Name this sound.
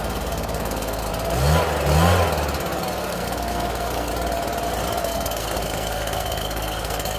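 leaf blower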